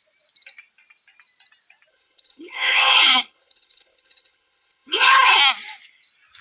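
Goat bleating twice: two quavering calls of about a second each, a couple of seconds apart.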